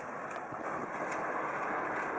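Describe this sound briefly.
Steady noise of travel along a road: an even rumble and hiss with no rhythm.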